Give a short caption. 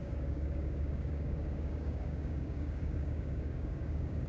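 Car driving slowly through town with the windows open: steady engine and road rumble heard from inside the cabin.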